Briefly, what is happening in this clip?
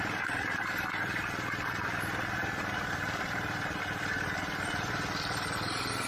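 Steady low motor hum.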